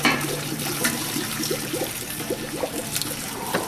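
Hot cooking water pouring off boiled sweet potatoes from a stainless steel pot through a metal colander into a sink, trickling and splashing, with a couple of light knocks.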